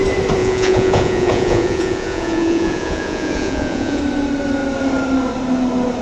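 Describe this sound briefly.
Seibu 2000 series electric train heard from on board, slowing down: the whine of its traction motors and gears falls steadily in pitch and the running noise eases as it brakes toward a stop.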